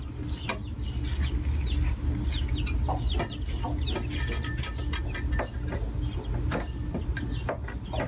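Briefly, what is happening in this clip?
Chickens clucking and peeping in a coop, with many short high chirps, light metal clinks, and a steady low hum underneath.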